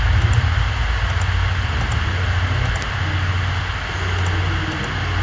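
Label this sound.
computer mouse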